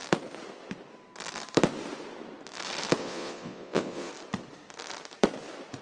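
Aerial fireworks bursting: a string of sharp bangs, roughly one a second, with a hiss between them.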